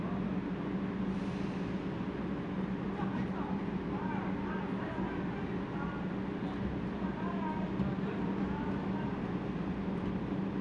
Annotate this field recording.
Seoul Express Bus Terminal, Riding Platform, Bus Arrival